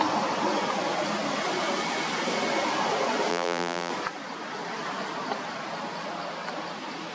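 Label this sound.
ambient noise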